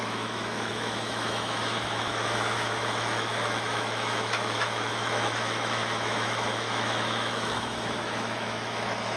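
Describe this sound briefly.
International Harvester 1256 tractor's turbocharged six-cylinder diesel running steadily under load while it pulls a Gehl discbine cutting hay, heard from the operator's seat.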